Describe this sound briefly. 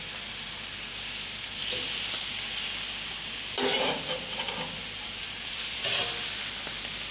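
Pork chops sizzling on a gas grill, a steady hiss, with sharp clacks of metal tongs against the grate as the chops are laid on.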